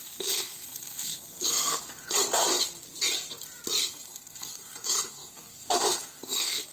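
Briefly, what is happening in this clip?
Metal spatula scraping and clinking against a metal kadhai in irregular strokes as poha (flattened rice) is stirred and mixed.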